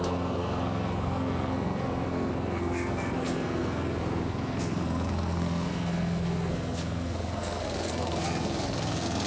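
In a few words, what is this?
engine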